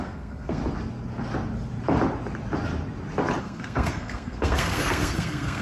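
Footsteps on a hard floor, with knocks spaced about every half second to a second, and handling noise from a hand-held camera as someone walks.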